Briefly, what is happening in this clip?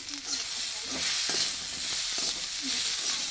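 Chopped vegetables sizzling as they are stir-fried in a metal wok, with a perforated metal spatula scraping and clicking against the pan.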